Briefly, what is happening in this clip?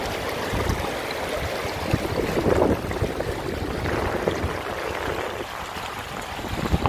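Shallow water running and trickling over beach stones and pebbles in a steady rush.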